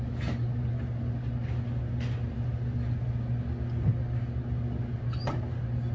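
Steady low electrical hum of shop machinery, with a few brief clicks as metal is handled.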